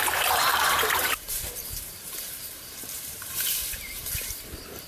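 Water trickling and splashing, cut off abruptly after about a second and a half. Then comes quiet outdoor ambience with faint insect chirping.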